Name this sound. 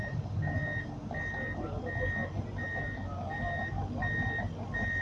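backup alarm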